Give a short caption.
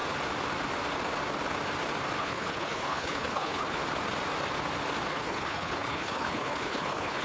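Steady drone of a foam RC plane's motor and propeller in flight, mixed with wind rushing over a camera mounted on its nose. The pitch holds level, with no change in throttle.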